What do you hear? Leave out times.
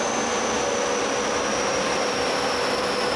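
Chassis dynamometer rollers and a Corvette Z06's rear wheels and driveline coasting down after a power run, with a whine that falls slowly in pitch as they lose speed, over a loud steady rush of noise.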